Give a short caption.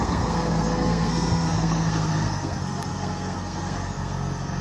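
Diesel engine of a Caterpillar D5K LGP crawler dozer running under load while it grades soil.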